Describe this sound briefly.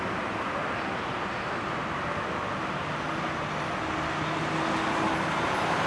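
Steady road traffic noise of passing vehicles.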